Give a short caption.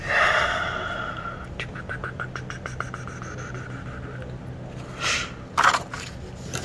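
Paper being handled and pressed down during glue collaging: soft rustles, scrapes and small clicks.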